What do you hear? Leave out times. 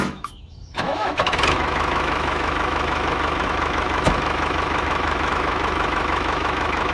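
Miniature DIY tractor's small motor running steadily with an even whine.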